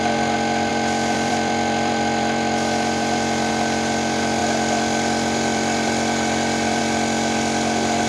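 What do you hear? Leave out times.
Air compressor supplying a paint spray gun, running steadily: a constant hum made of several steady tones.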